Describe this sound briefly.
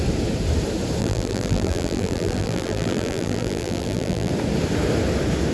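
Small surf waves breaking and washing up onto a sandy beach in a steady wash of noise, with wind rumbling on the microphone.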